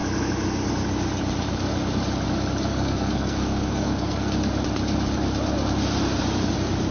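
Tractor-driven paddy thresher running steadily off the tractor's engine, a constant mechanical drone with a steady airy hiss of straw and chaff being blown out.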